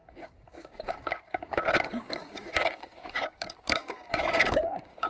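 Downhill mountain bike clattering over rough trail: chain slap, frame and component rattle, and sharp knocks of the wheels hitting roots and rocks. The knocking is densest about two seconds in and again between four and five seconds.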